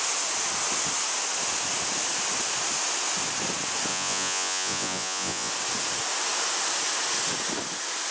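Tall mountain waterfall, heard close to its foot as its water falls onto rock and into the plunge pool: a loud, steady, hissing rush.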